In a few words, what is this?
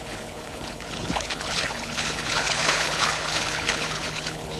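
water splashing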